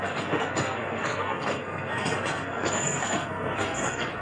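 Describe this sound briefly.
LG front-loading washing machine in its wash cycle: the drum turning with water and laundry tumbling and sloshing inside, over a steady low hum, with many small irregular clicks and knocks.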